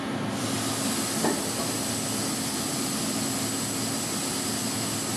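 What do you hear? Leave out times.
Steady mechanical hum of a powered-up Amada Vipros 357 Queen turret punch press standing idle, with a few scattered clicks.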